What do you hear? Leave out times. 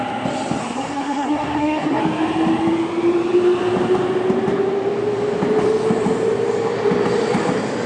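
Tokyu 5050-series electric train (4000-number set) pulling away from a station. Its inverter-driven traction motors whine steadily up in pitch as it accelerates, over the noise of the wheels on the rails.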